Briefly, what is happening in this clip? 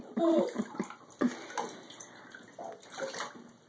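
Bath water splashing and sloshing in scattered small bursts, stirred by children's hands and toy cups in a bathtub.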